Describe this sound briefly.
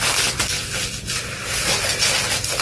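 Bubble wrap being crinkled and pulled open by hand, in irregular crackles and rustles.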